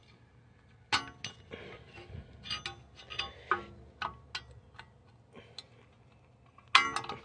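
Irregular sharp metal clicks and clinks, about a dozen, with short ringing: a screwdriver pushing and prying a parking-brake shoe return spring on a rear brake backing plate, working it into its hook. The loudest cluster comes about six and a half seconds in.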